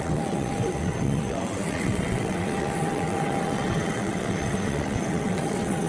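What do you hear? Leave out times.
Business jet's turbofan engines running on the ground: a loud, steady rush with a constant whine through it.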